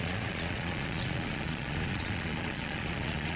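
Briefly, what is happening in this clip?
A vehicle engine idling steadily, a low even hum under a constant hiss of street noise.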